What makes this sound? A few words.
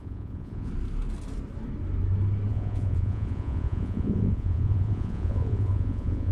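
bus engine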